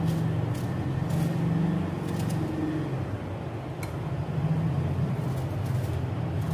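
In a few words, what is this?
knife chopping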